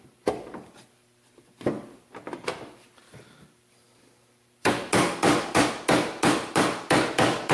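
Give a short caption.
Hand-cut dovetail joints of a wooden box being knocked together: a few scattered wooden knocks.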